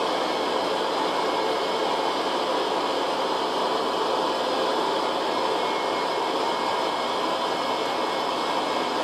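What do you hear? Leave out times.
Hoover Convertible 1060 upright vacuum cleaner running steadily on high, drawing air through its hose and wand during a suction test.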